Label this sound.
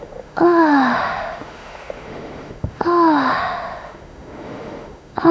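woman's voice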